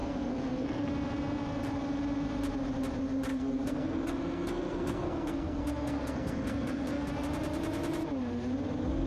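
FPV racing drone's motors and propellers whining at a steady high pitch while chasing a truck. The pitch wavers with the throttle and dips and wobbles about eight seconds in.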